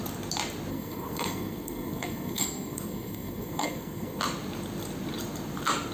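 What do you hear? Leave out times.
Close-up crunching and chewing of pressed edible clay with a cream.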